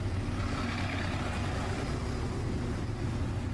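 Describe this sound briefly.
Casey Jr. Circus Train miniature ride train running along its track, heard from a passenger car: a steady low rumble of the moving train.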